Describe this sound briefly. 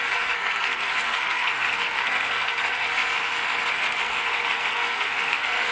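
Milling machine running at 315 RPM under power feed, drilling into a 4340 chromoly steel blank.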